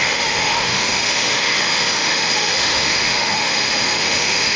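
Eurofighter Typhoon's twin jet engines running at taxi power: a steady high whine over a broad rush of noise.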